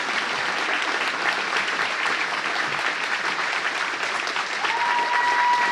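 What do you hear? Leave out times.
Audience applauding: dense, steady clapping.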